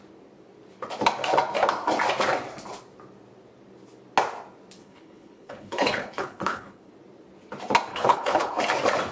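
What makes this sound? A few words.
stacking cups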